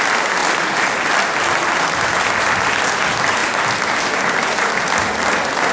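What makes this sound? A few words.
applause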